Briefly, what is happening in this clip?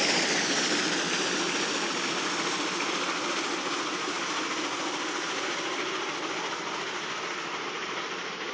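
Loud, steady rushing noise of something large passing.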